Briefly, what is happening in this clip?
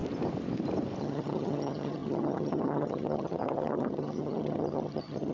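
Wind and riding noise on the microphone of a camera carried on a moving bicycle.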